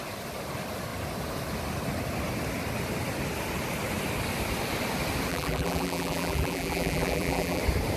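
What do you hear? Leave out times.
Steady wash of ocean surf with wind noise on the microphone.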